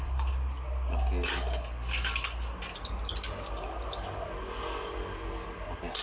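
Gong gong sea snail shells clinking against a stainless-steel bowl and an enamel pot as they are lifted out of soaking water and dropped in. Scattered clicks, with a sharp one a little under one and a half seconds in and the loudest clatter near the end.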